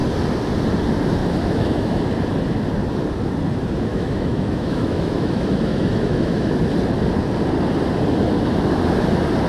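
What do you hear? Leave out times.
Ocean surf breaking and washing up the beach in a steady rush that swells and eases with the waves, with wind buffeting the microphone.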